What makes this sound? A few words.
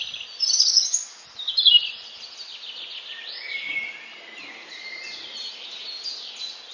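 bird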